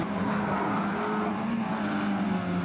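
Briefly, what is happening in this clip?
Several rallycross cars racing, their engines revving up and falling back through gear changes as they take corners, more than one engine note at a time. The sound shifts abruptly several times as the scene cuts to another part of the race.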